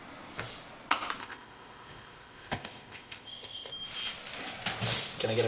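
Coins clinking and cash being handled at a shop cash register, with scattered clicks and a short high beep about midway.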